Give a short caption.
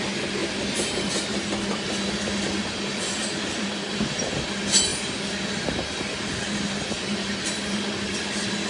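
Loaded coal train's gondola cars rolling past.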